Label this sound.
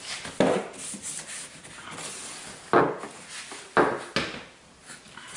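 trigger sprayer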